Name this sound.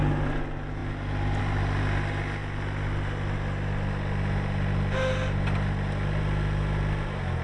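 tractor engine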